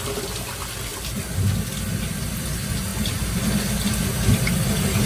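Kitchen faucet running into a stainless steel bowl of water and raw chicken pieces in a steel sink, a steady splashing that grows a little louder after about a second and a half.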